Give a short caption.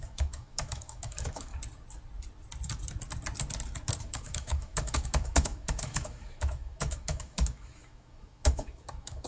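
Typing on a laptop keyboard in quick runs of key clicks, entering a long command line.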